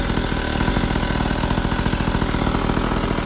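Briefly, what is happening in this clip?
Small two-stroke pocket bike engine running under riding load, its pitch rising and falling as the throttle is worked; the rider found it low on power.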